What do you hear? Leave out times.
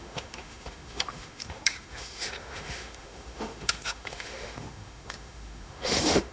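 Close-miked eating of Vietnamese rice noodle soup: about five loud, short slurps of noodles and broth, with soft chewing and wet mouth clicks between them.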